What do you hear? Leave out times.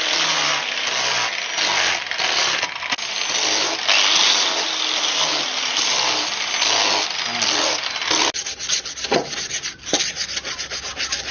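An angle grinder with a sanding pad shapes a wooden knife handle in repeated passes.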